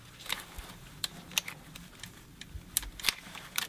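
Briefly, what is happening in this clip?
Small plastic clicks and rattles of an engine control unit's wiring-harness connector being unlatched and pulled upward off the unit.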